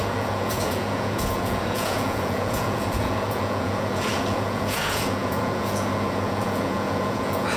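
A few short knocks and clatters, the loudest about four and a half seconds in, from someone moving about a kitchen, over a steady low hum.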